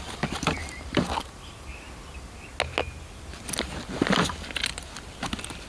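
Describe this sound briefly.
Rummaging in a fabric backpack and setting things down on stone: rustling, with scattered sharp knocks and clinks as a drinks can, a glass and a plastic box are put down.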